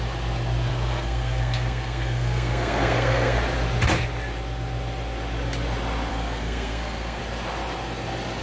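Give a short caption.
A steady low mechanical hum.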